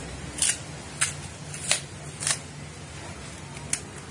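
Knife slicing strips of peel off a raw green banana, about five short sharp cuts a little over half a second apart, over a low steady hum.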